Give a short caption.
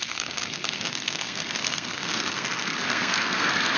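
Four Pyroshine GF01 ground fountain fireworks spraying sparks.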